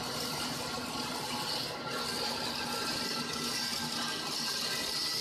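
13-die aluminium rod breakdown (RBD) wire drawing machine running: a steady, loud mechanical hiss with several steady whining tones beneath it.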